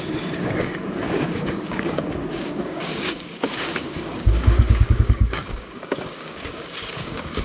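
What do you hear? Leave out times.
Honda XR250 Tornado dirt bike coasting down a dry dirt trail with its engine off: tyres crunching over soil and stones, with scattered knocks from the bike.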